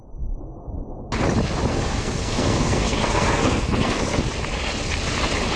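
Mountain bike descending a dirt trail: wind buffets the helmet- or bar-mounted action camera's microphone over the sound of tyres rolling on the gravelly dirt. For the first second or so the sound is dull and muffled, then it suddenly turns bright and full.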